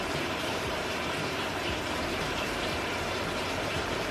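Eggs sizzling in a frying pan on an electric stove, a steady frying hiss with faint crackle while they are stirred.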